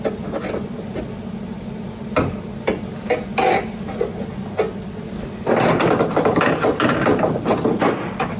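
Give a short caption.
Sheet-metal bodywork: scattered sharp metallic knocks and clicks over a steady hum.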